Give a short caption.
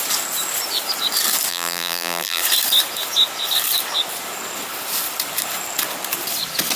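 Birds chirping over rustling steps through grass.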